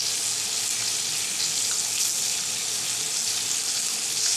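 Bison New York strip steaks searing in butter in a cast-iron grill pan, one propped on its fatty edge: a steady sizzle with a few small pops scattered through it.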